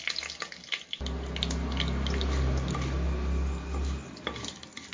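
Mustard seeds, cloves, cardamom and bay leaves sizzling in hot oil, with many sharp crackles and pops from the tempering. A low hum comes in about a second in and stops about three seconds later.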